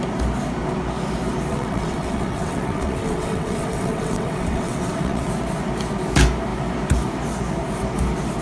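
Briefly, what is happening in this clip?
Applicator tip of a lemon-oil bottle rubbing faintly along a Jackson Soloist electric guitar's bare fretboard.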